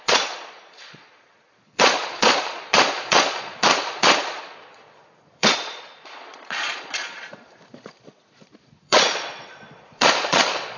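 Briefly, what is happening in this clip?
Glock 34 9 mm pistol fired in quick pairs and short strings, more than a dozen sharp cracks, each trailing off briefly.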